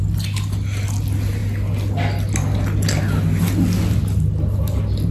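People eating ramen noodles with forks: chewing and slurping, with small clicks and scrapes of forks on plates, over a steady low hum.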